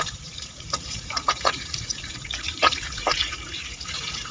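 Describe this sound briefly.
Water from a garden hose splashing and dripping onto a bonsai's rock and roots as they are washed by hand, with many small splashes.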